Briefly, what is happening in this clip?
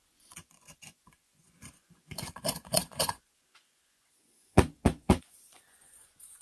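Hobby knife scraping and picking at the threaded rim of a brass carbide lamp chamber: a run of small scratchy clicks.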